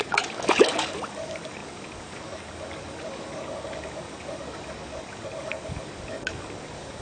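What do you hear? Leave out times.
Koi splashing at the pond surface as they feed, in a few irregular splashes.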